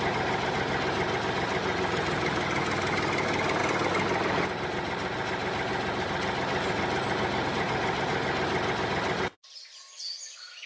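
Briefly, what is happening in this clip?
Tractor engine running steadily.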